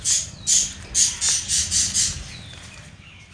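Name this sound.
bird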